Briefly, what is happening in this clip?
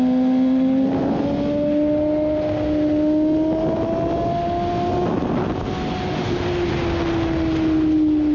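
BMW S1000RR's inline-four engine heard from the rider's seat at speed, with wind noise.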